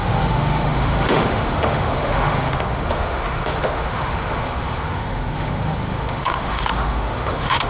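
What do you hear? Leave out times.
Steady low rumble of motor vehicle noise.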